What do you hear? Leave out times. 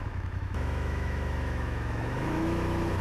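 BMW F750GS motorcycle's parallel-twin engine running steadily while riding.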